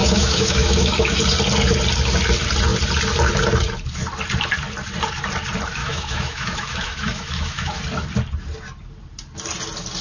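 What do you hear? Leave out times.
Tap water running into a stainless steel bowl of split mung beans being rinsed in a steel sink, and the cloudy rinse water poured off into the sink. The water comes in three long loud spells with quieter stretches between.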